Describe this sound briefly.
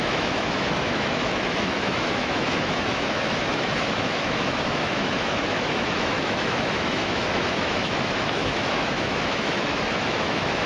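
Flash flood: a swollen creek of muddy brown water rushing and churning through its bed, a loud steady rush with no breaks.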